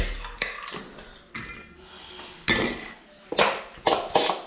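Steel spoon clinking and scraping against stainless steel bowls as noodles are dished out: a string of short, sharp clinks, irregularly spaced, bunching together in the last second or so.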